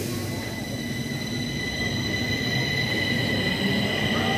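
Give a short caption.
Stockholm metro C20 trains in an underground station. A steady high whine of several tones sits over a rumble that grows louder as a train pulls in on the far track.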